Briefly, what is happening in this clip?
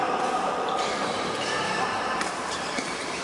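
Badminton hall din: people talking in the background, with a few sharp clicks of rackets hitting shuttlecocks.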